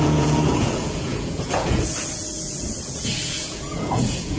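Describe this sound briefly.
Automated production machine for small blender and juicer motors running.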